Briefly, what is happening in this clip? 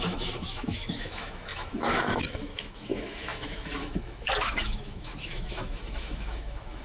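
Steel sashimi knife blade worked on a wet finishing whetstone in its last sharpening: irregular scraping strokes and light metallic clinks, with a few splashy sounds.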